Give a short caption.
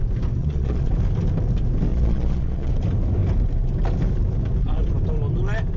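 Fiat Bravo driven fast on a gravel road. It is first heard from outside, swelling and fading as it slides past.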